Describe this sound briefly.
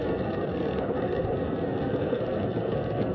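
Steady rush of wind over the microphone of a handlebar-mounted camera on a road bike riding at speed, with the hum of tyres on asphalt.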